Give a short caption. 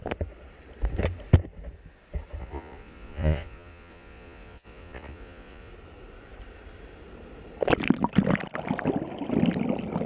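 Knocks and bumps from the camera being handled.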